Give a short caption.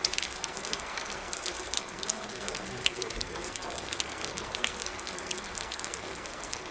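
Downpour on a street: a steady hiss of heavy rain, thick with the sharp ticks of drops splashing close by.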